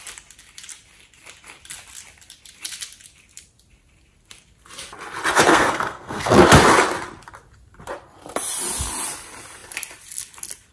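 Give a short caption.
Foamy slime squeezed and pressed by hand, crackling and squelching in irregular bursts.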